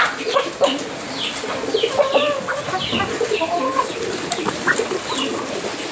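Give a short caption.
Flock of free-range chickens clucking and calling.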